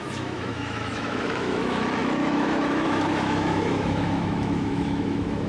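A motor vehicle driving past: its engine and road noise swell to a peak about halfway through, then fade away.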